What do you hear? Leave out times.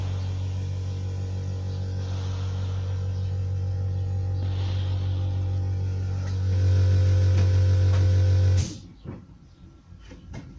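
Steady electrical hum from a running machine.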